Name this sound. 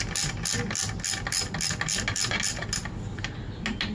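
ratchet wrench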